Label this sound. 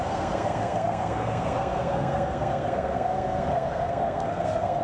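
metro train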